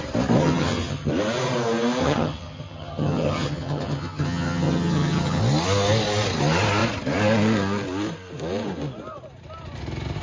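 Enduro dirt bikes revving hard in bursts as they claw up a muddy, rutted climb, one passing close at first and others coming up behind. The engine pitch rises and falls with each blip of the throttle, with quieter lulls about three seconds in and near the end.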